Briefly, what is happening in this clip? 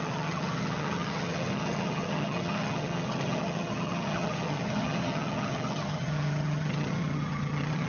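ATV engines working under load as quads churn through deep mud.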